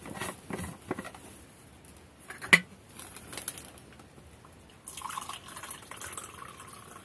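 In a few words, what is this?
pouring liquid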